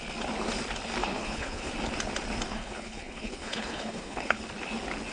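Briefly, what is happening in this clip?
Mountain bike rolling downhill on a gravel and dirt trail: tyre noise on the loose surface with the bike rattling over bumps and wind rumbling on the microphone, louder in a couple of faster stretches.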